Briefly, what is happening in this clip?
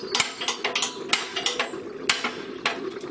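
Hammer blows on a set tool held against a hot curved steel firebox plate for a Sentinel S4 steam waggon, forming the plate.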